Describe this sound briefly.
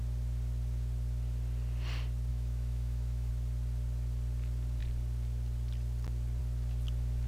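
Steady low electrical hum in the recording.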